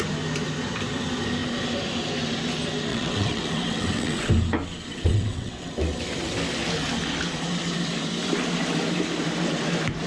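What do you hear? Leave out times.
Water rushing steadily over a constant low motor hum, with a few knocks along the way.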